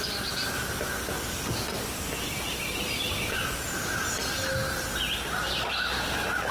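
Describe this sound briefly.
Songbirds calling and chirping in the woods, with a few faint knocks now and then.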